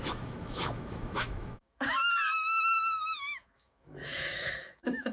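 A woman laughing helplessly, to the point of tears: about one and a half seconds in comes a long, high-pitched squeal, then a wheezy gasp of breath, then rapid bursts of laughter near the end.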